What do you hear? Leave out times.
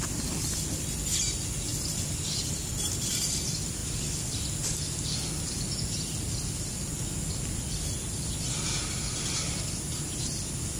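Outdoor garden ambience: a steady high insect drone over a low rumble, with scattered rustles and clicks from a phone brushing through leaves.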